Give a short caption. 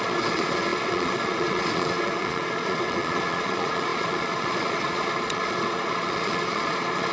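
Honda Ruckus scooter's engine running steadily at cruising speed, under a constant rush of wind and road noise on the microphone.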